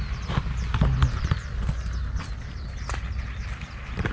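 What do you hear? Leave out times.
A bicycle rolling over a wet, rutted dirt lane: scattered knocks and rattles over a steady low rumble of wind on the microphone.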